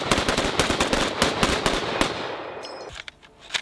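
Several M1 Garand semi-automatic rifles firing together in a rapid string, about six or seven shots a second for about two seconds, then the echo dies away. Near the end a short high metallic ping sounds, typical of an emptied en-bloc clip being ejected, followed by a few faint clicks.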